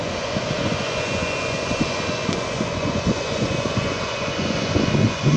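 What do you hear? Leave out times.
Jet airliner engines running steadily: an even rushing noise with a thin high whine over it.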